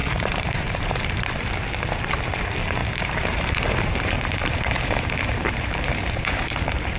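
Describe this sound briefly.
Molten lava flowing over and burning a grassy slope: scattered sharp crackles and pops over a steady hiss.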